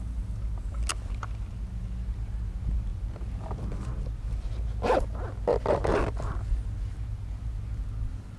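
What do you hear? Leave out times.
Shirt fabric brushing and rubbing against the camera microphone as the arm moves close past it.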